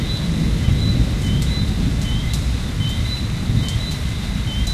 Crickets Rain and Thunder
Field recording of rain crickets and some thunder in the country